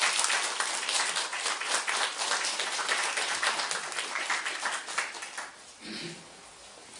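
Small audience applauding, the clapping dying away about five and a half seconds in; a brief voice sounds near the end.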